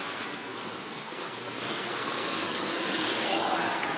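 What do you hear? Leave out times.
Street traffic.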